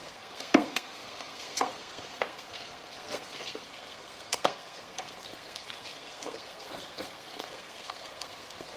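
Close-up eating sounds, irregular sharp clicks and smacks of mouth and chopsticks, thick in the first half and sparser later, over a steady hiss of heavy rain.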